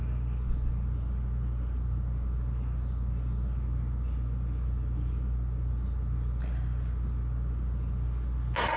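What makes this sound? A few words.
spoon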